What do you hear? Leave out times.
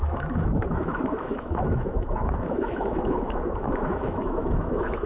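Muffled underwater sound from a camera held below the surface: a churning low wash of moving water with irregular gurgles and bubbles.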